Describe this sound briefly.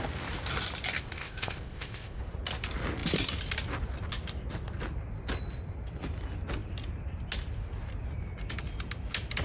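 Tent poles and fittings being handled: scattered light clicks and clinks at irregular intervals.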